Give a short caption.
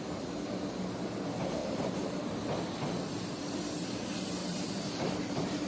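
500 Series Shinkansen train rolling past the platform: a steady electric hum with scattered clacks of the wheels on the rails, fading a little as the last car goes by.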